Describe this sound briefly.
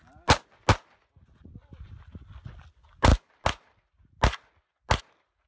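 Semi-automatic pistol fired in a stage run, fourteen sharp shots in seven quick pairs.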